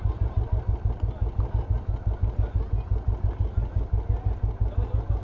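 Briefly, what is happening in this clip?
Royal Enfield motorcycle engine running at low revs, a loud, steady, rapid thump from the exhaust as the bike creeps forward.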